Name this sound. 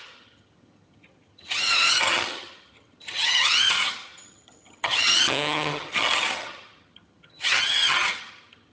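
power drill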